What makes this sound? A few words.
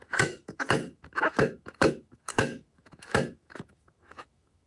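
balloon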